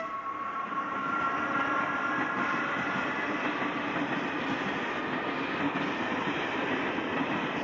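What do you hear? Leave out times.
Czech electric locomotive passing close by, its running noise carrying a rising whine.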